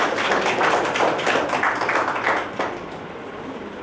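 Audience applauding: a short round of hand clapping that dies away about two and a half seconds in.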